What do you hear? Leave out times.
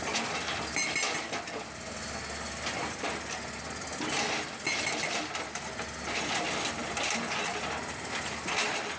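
JCB JS205 tracked excavator working on broken rock: the diesel engine and hydraulics running steadily, with irregular clanks and knocks of steel on stone.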